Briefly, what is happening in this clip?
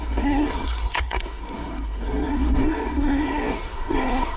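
Dirt bike ridden along a forest singletrack, its engine revving up and falling back again and again as the rider works the throttle, over a steady low rumble.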